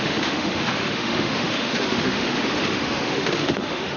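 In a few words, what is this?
dam water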